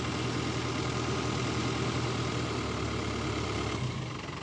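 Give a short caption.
Tractor engine running steadily while it drives the hydraulics that unfold the boom arms of a Parlayan 3000-litre trailed field sprayer.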